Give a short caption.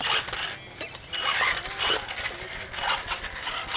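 Axial Yeti RC rock racer climbing over timbers and stones: a thin high motor whine comes and goes under a run of irregular clicks and knocks from the tyres and chassis on wood and rock.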